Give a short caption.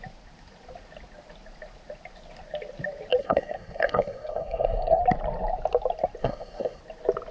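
Water sloshing and gurgling around a spearfisher's underwater camera, coming in irregular spells.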